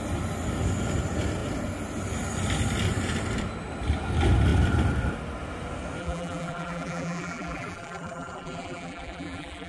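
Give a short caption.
Stadler Variobahn low-floor trams running on street track: a steady rolling noise with a faint steady whine.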